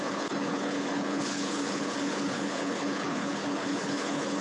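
Steady mechanical hum with an even low drone. A faint hiss joins in about one and a half seconds in and drops away a little before the end.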